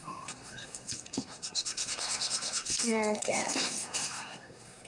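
Pencil scratching on paper in short drawing strokes, faint. A brief voice sound about three seconds in.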